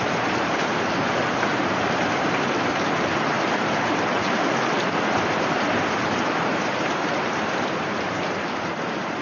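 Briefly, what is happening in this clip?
Heavy rain falling in a steady, even hiss.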